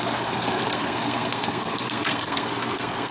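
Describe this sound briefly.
Cooking oil heating in a wok over a gas burner.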